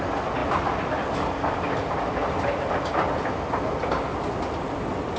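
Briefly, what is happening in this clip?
Escalator running: a steady mechanical rumble with irregular clacks from the moving steps.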